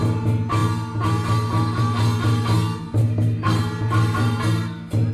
Dalongdong Baoan Temple, Taipei City - walking in the temple
walking in the temple